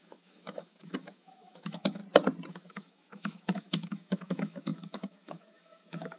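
Typing on a computer keyboard: uneven runs of short key clicks.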